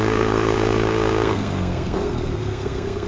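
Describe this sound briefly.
Suzuki Satria FU's single-cylinder engine running steadily under way.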